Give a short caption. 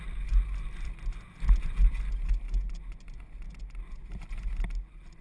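Downhill mountain bike running fast over a dirt forest trail, its tyres rolling over the ground and the bike rattling, with sharp knocks from bumps.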